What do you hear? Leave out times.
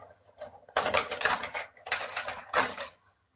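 Handling noise from LED backlight strips and tools on a TV's metal back panel: scattered clicks, taps and scrapes.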